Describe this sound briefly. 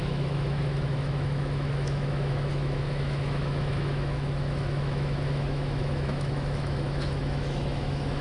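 Steady low mechanical hum over a constant noisy din.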